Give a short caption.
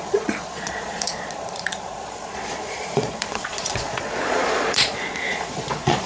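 Small plastic Lego pieces clicking as they are handled and pressed together: a scattered run of light, quiet clicks.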